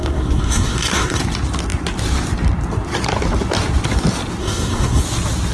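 Foam packing wrap rustling and crinkling as it is pulled off a cardboard product box, with two sharp crackles, the louder about a second in and another a little before the four-second mark.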